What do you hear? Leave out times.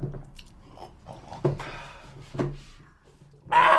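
Mouth sounds of people sucking and chewing lime wedges right after a tequila shot, with small grunts and murmurs.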